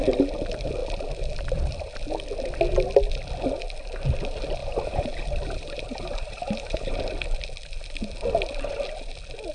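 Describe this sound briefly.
Water sloshing and bubbling, heard underwater and muffled, with uneven low thumps and gurgles from the swimmer's movement.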